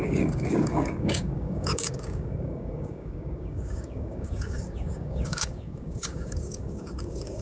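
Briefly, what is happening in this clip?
Scattered small clicks and scrapes from handling an opened Apple Magic Mouse, its aluminium shell, battery and circuit board on a ribbon cable knocking and rubbing in the hands, over a low steady rumble.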